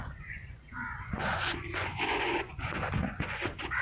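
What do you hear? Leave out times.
Harsh animal calls.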